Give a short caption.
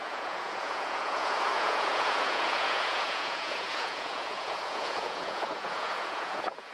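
Small ocean waves lapping onto a sandy beach and washing back.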